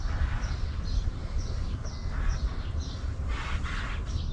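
A songbird calling over and over, short falling chirps about three a second, over a steady low outdoor rumble.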